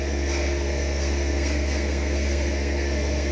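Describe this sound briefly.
Crane engine running steadily at constant speed while it lowers a heavy precast concrete chamber, with a few faint knocks and clinks.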